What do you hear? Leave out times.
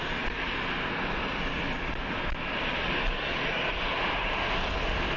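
Jet noise from a Bombardier Global Express business jet landing.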